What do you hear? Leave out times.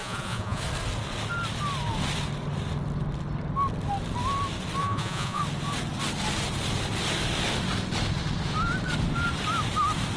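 Thin plastic shopping bag crinkling as it is scrunched and pulled open by hand, with a string of short whistled notes in a wandering tune.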